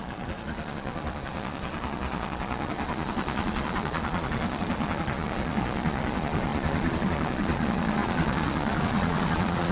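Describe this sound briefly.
BR Standard Class 9F 2-10-0 steam locomotive No. 92134 approaching under steam, its exhaust beats a rapid, even chuffing that grows steadily louder.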